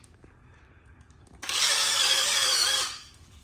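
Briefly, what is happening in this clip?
Power drill spinning a fine-grit sanding disc against floor tile, its motor whining in four runs.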